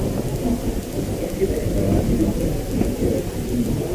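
Muffled low rumble from a phone microphone being handled and moved, with indistinct murmur of voices in a large hall underneath.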